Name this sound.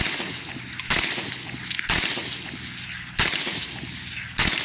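rifle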